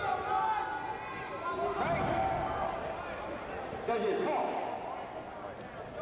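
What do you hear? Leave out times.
Voices shouting and calling out almost without a break around a karate sparring bout, the words not clear, with a few thuds mixed in.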